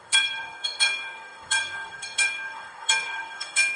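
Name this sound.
crossing bell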